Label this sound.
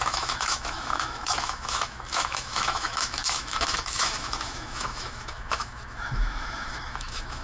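paper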